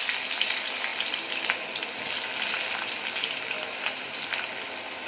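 Freshly added sliced onions sizzling in hot oil in a kadai: a steady frying hiss dotted with small crackles, easing slowly.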